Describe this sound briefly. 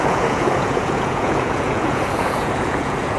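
Riverside ambience.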